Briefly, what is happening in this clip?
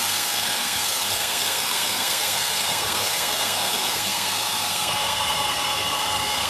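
Angle grinder grinding the edge of a steel knife blank, its motor whining steadily.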